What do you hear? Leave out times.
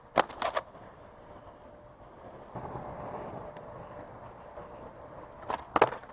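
Skateboard on a paved skatepark: wheels rolling.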